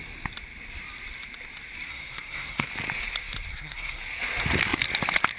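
Water rushing and splashing around a rider sliding down an enclosed water slide tube, with scattered knocks of the body against the tube; the rush grows louder and splashier near the end.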